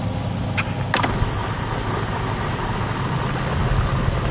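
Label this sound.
birds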